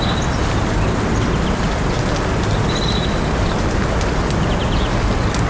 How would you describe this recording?
people walking through the field bringing plastic bags to the waste container.